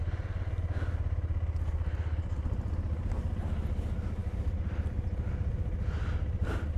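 KTM 390 Adventure's single-cylinder engine running steadily at idle, heard close up from the saddle.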